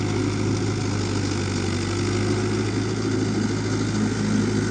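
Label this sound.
tractor engine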